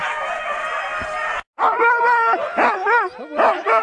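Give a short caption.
A pack of sled huskies barking, yipping, whining and howling together, excited before a sled run.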